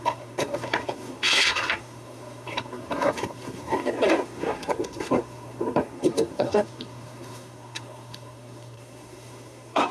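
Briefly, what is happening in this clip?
Small plastic clicks and taps as a homopolar motor is put together from a 3D-printed holder, an AA battery and disc magnets.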